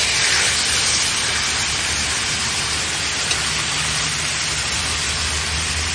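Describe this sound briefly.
Steaks sizzling in a hot ridged grill pan over a fire.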